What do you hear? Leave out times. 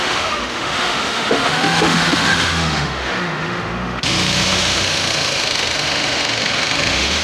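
Motor traffic crossing a railway level crossing: a truck's engine running as it drives over the tracks, with short vehicle horn toots.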